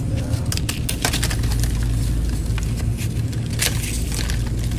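Steady low hum with a few light clicks, about a second in and again near four seconds, as small cast metal dental parts are handled.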